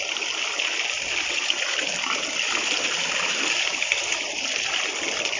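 Water pouring and splashing out of the end of a cement pipe crab trap as it is lifted from a stream, falling back onto the water surface. The pouring eases near the end.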